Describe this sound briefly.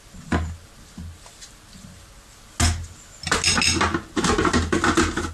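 A plastic food processor and a spatula being handled: a quiet stretch.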